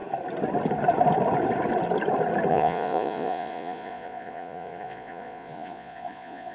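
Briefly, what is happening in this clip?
A scuba diver breathing through a regulator underwater.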